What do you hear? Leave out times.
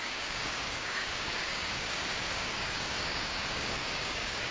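CNC cutting torch cutting through thick steel plate: a loud, steady hiss.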